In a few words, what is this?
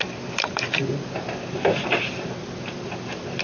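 microfilm reader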